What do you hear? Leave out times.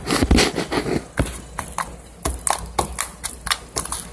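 Hands squishing and stretching green slime, making a stream of small sticky pops and crackles.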